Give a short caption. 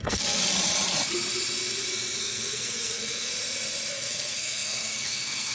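A short knock.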